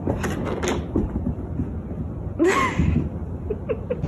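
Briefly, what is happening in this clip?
A ragdoll cat scrambling and running on a rug: scattered thumps and scuffles of paws.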